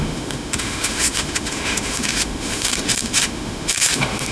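Paper flowers and cardstock layers on a handmade card rustling and crinkling as a hand presses them down onto fresh glue: a string of short, dry crackles, loudest near the end.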